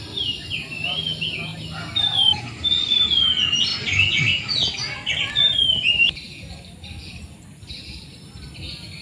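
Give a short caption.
Songbird singing a varied run of clear whistled notes that slide up and down.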